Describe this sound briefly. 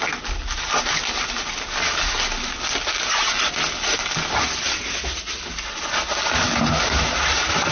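Plastic bubble wrap crinkling and rustling as it is handled and pulled open by hand.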